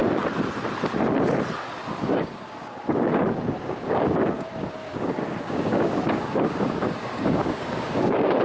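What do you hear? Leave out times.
Wind buffeting the microphone outdoors, rising and falling in irregular gusts.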